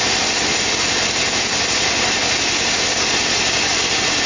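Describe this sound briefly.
Engine-driven portable sawmill running steadily, a constant engine drone with a hiss over it.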